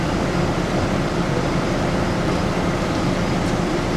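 Steady mechanical hum with a constant low drone, and one sharp click near the end.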